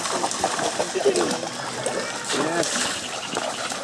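Water splashing and sloshing in a shallow, stony river as feet wade through it and a dog splashes about, with scattered sharp clicks.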